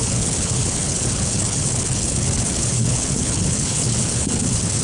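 Steady high hiss with a faint low murmur beneath it: background room tone and recording hiss, with nothing else sounding.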